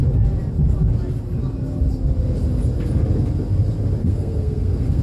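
E2-class tram in motion, heard from inside the passenger cabin: a steady low rumble, with a few faint short held tones from about one and a half seconds in.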